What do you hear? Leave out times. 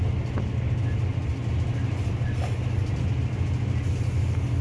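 The EMD 8-645 two-stroke diesel engine of an EMD GL18B locomotive running with a steady low drone, heard from inside the cab.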